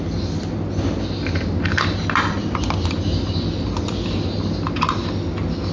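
A slim plastic wireless mouse handled and fitted together: scattered small plastic clicks and taps, the sharpest about two seconds in.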